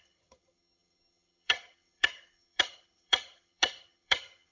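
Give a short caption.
Wooden mallet driving a chisel into the hollow of a log mortar, sharp knocks with a short ring.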